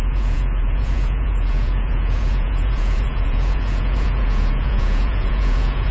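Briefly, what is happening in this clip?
Steady running of the truck's Duramax diesel V8 at idle together with the climate-control blower fan, heard from inside the cab.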